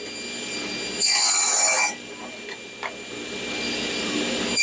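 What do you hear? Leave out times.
Table saw running and crosscutting pallet-wood slats into short pieces.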